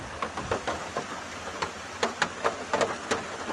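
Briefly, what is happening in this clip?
Heavy rain pouring steadily.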